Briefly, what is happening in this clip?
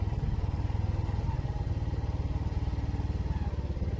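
Motorcycle engine running steadily at an even speed while riding along a rough dirt road.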